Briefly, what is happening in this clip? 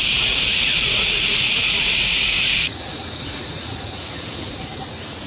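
Steady, high-pitched drone of insects such as cicadas.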